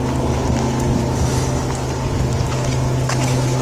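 A steady low mechanical hum, with a few light footsteps on paving.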